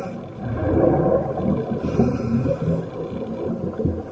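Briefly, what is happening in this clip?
A scuba diver breathing underwater through a regulator.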